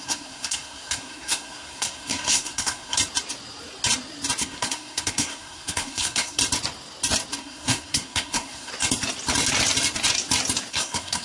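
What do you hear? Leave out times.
Corn kernels popping in a covered pan under a glass lid.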